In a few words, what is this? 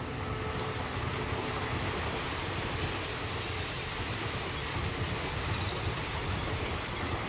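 passenger train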